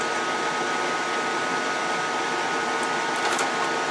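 Steady whir of a small electric cooling fan, with a faint steady whine in it. A couple of soft clicks come about three and a half seconds in.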